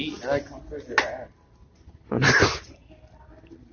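Mostly speech: brief remarks and a loud, breathy exclamation about two and a half seconds in, with a short squeak about a second in.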